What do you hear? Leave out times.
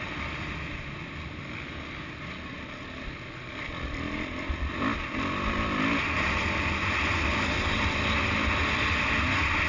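Dirt bike engine heard from onboard, revving up and easing off again and again as the bike accelerates and slows along a dirt motocross track, with heavy wind buffeting on the camera microphone.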